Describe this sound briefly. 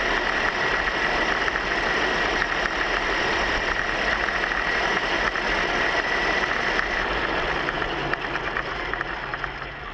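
Steady high motor whine with road and wind noise from the small vehicle carrying the camera.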